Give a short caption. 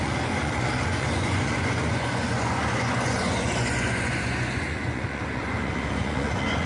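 Motorcycle running steadily at road speed.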